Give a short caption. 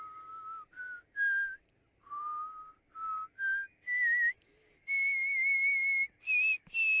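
A person whistling a slow tune, one clear note at a time, stepping up and down in pitch.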